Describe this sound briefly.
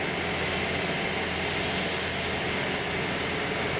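A Jet Provost's Viper turbojet rumbling as it flies past at a distance.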